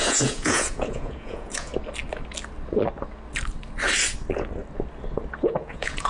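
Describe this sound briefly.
Close-miked mouth sounds of a person biting and chewing soft layered crepe cake, with irregular short sharp clicks and smacks.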